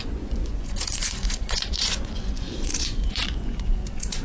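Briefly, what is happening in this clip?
Raw red shrimp being peeled by hand, close up.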